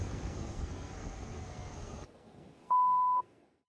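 Car driving noise, a steady low rumble with a faint falling whine, cuts off suddenly about two seconds in. It is followed by a short, loud, steady test-tone beep of the kind played with TV colour bars, then silence.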